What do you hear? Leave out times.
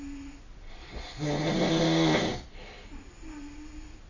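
A person snoring loudly.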